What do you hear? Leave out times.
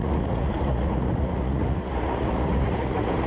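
Steady wind rumble on the camera microphone mixed with the rolling noise of a fat bike's wide tyres on a packed-snow trail.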